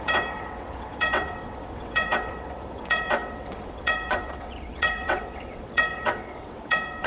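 Level-crossing warning bells striking in a steady rhythm of about one ringing stroke a second, each stroke followed quickly by a softer second one: the crossing has been activated, warning of an approaching train.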